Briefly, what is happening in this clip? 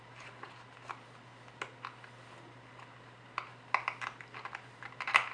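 A sheet of origami paper being folded and creased by hand.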